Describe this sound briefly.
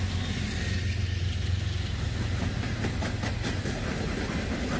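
Norfolk Southern diesel freight train approaching, its low locomotive rumble growing steadily louder.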